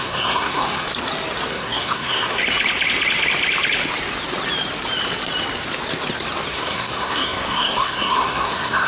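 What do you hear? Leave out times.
Forest ambience: several birds calling over a steady background hiss.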